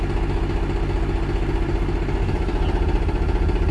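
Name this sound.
tractor engine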